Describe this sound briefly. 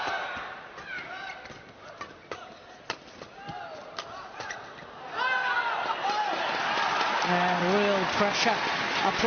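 Badminton rally in an arena: sharp racket strikes on the shuttlecock and short squeaks of shoes on the court floor.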